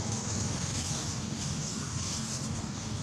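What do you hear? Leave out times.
Steady outdoor background noise: a low rumble with a high hiss over it that swells and fades.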